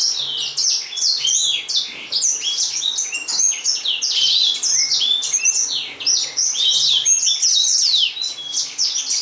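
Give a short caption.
Gouldian finches chirping.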